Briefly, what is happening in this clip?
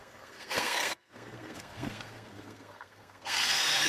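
Blue electric drill, its chuck gripping a threaded shaft, running in four bursts.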